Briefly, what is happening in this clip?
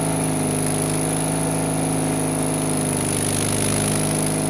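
Electric arc welding on a steel truck frame.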